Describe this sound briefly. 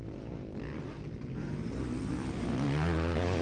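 Motocross dirt bike engines revving, their pitch rising and falling.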